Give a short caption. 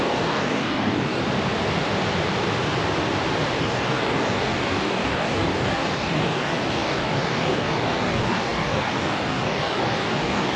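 Waterfall and whitewater rapids rushing, loud and steady.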